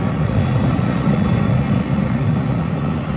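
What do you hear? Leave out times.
Truck diesel engine idling, a steady low rumble.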